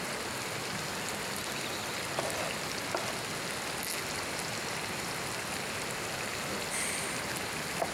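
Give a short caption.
Kitchen knife chopping onion on a plastic cutting board: scattered sharp knocks, irregularly spaced, over a steady hiss.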